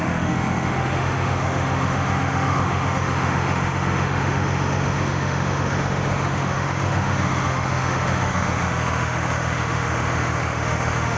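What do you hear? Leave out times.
Fiat 480 tractor's three-cylinder diesel engine running steadily under load, driving a wheat thresher through a shaft, with the thresher's machinery running alongside.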